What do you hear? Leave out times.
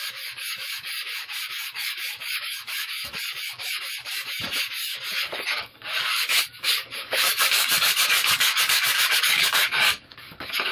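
A new wooden axe handle being hand-sanded with sandpaper: quick, continuous back-and-forth rubbing strokes.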